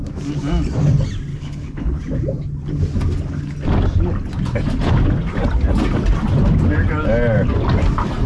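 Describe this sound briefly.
Indistinct talk among people on a fishing boat at sea, over a steady low hum.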